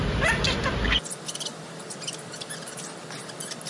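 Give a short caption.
Budgerigar chirping.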